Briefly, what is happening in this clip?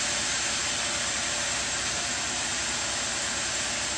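Sawmill machinery running with a steady, even noise, without distinct strokes or changes in pitch.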